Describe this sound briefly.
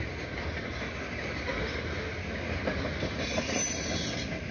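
Covered grain hopper cars of a freight train rolling past.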